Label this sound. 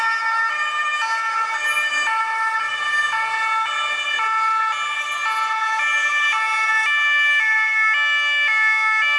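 siren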